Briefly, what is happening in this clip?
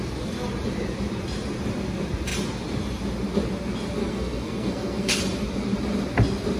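A steady low mechanical rumble with a faint hum.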